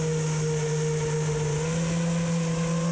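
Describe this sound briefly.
FPV quadcopter's electric motors whining steadily, the pitch stepping up and down with throttle changes as it swoops along.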